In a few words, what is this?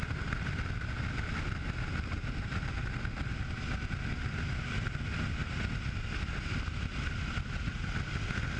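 motorcycle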